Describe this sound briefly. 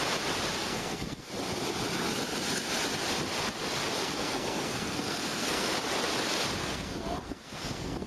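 Sea surf washing ashore, with wind gusting across the microphone. The rush drops away briefly a few times.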